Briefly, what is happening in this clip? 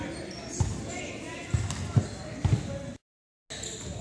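A basketball bouncing on a hardwood gym floor during play, with sneakers squeaking and voices of players and spectators echoing in the large gym.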